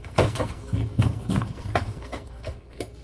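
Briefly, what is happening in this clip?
A Carolina Dog chewing and gnawing a large piece of partially frozen raw meat, with irregular sharp crunches and clicks of its teeth.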